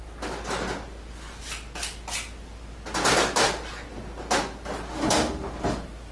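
Drawers of a rolling steel tool chest being slid open and shut in a series of short clattering bursts, the loudest about three seconds in.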